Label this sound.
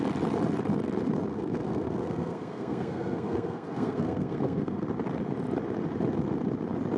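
car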